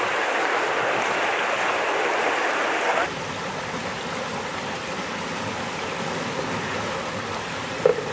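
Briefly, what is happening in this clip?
Fast-moving floodwater rushing and splashing around tree trunks, a steady hiss of water.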